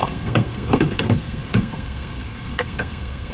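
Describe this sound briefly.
Single raindrops tapping on a car's windshield and body, heard from inside the car.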